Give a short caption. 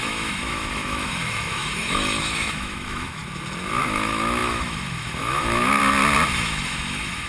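Honda CRF250R's four-stroke single-cylinder engine being ridden hard on a motocross track, revving up and dropping back over and over as the rider accelerates and backs off.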